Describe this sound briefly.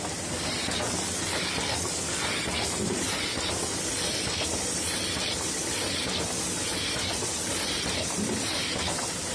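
Miehle Roland Parva single-colour sheet-fed offset press running while it feeds and prints cardstock sheets: a steady mechanical clatter of rapid, even clicks over a constant hiss.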